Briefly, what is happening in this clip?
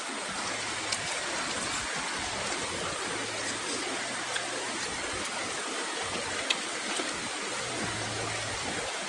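Steady rush of a stream flowing, with a few faint clicks.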